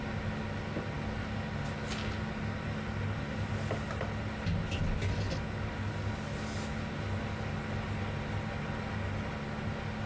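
A steady low mechanical hum, with a few light clicks and knocks about three and a half to five seconds in.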